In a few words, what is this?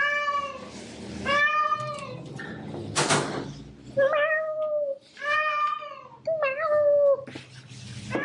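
cat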